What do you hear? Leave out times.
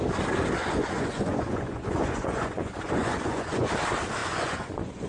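Wind rushing over the microphone of a camera carried by a skier going downhill, rising and falling, mixed with the hiss of skis on snow.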